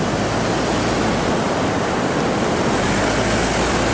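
Steady rush of ocean surf, with a GMC Canyon's four-cylinder turbo-diesel engine running low underneath as the pickup drives past.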